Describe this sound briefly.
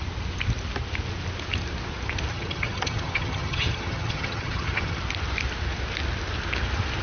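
Light rain pattering: scattered, irregular drops tick on wet pavement and leaves over a steady low rumble.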